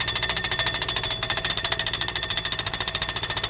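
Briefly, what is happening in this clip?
Hydraulic guardrail pile driver hammering a steel guardrail post into the ground in rapid continuous blows.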